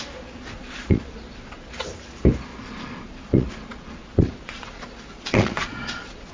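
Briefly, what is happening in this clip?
Paper and craft supplies being handled on a cutting mat: about a dozen light taps and knocks spread unevenly.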